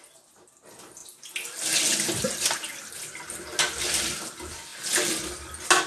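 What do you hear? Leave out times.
Kitchen tap running into a stainless steel sink, the water splashing as gloved hands rinse under the stream.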